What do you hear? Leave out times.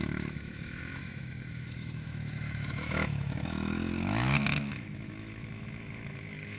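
Dirt bike engine revving as it is ridden around a dirt track.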